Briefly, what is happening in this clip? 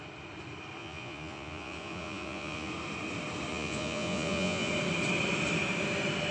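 2ES5K Ermak electric locomotives accelerating with a heavy freight train, growing steadily louder as they approach: a rumble of wheels on rail with a steady electric whine from the traction motors.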